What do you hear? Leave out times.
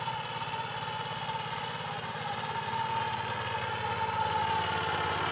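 Power weeder engine running steadily under load as its rotary tines till through tall grass and soil.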